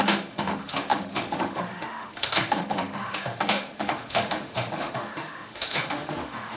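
Automatic wire cutting and stripping machine running: short motor whirs as the wire feeds, broken up by a quick run of sharp clicks and several louder clacks from the cutting and stripping blades.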